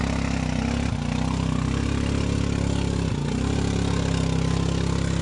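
ATV engine running hard at full throttle under heavy load as the quad pushes through a deep muddy puddle. The revs dip briefly twice, about half a second in and again around the middle, then pick back up.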